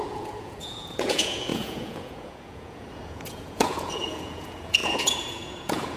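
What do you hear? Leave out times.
Tennis rally on a hard court.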